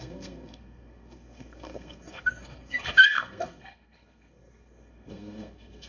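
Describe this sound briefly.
Boston terrier whining and grumbling in short bursts.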